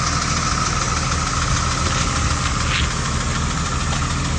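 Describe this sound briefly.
BMW E30 325i's 2.5-litre straight-six engine idling steadily, slowly growing louder.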